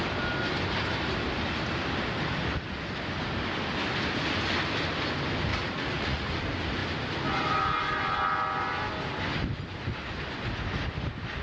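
Freight train cars, gondolas and covered coil cars, rolling past with a steady rumble of wheels on rail. About seven seconds in, a train horn sounds once for about two seconds.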